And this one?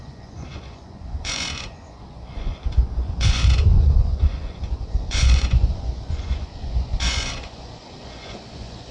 Sound effects > Objects / House appliances
Squeaky rocking chair
The sound is of a rocking chair out on the back patio.
chair, repetitive, rocking, sitting, squeak, wooden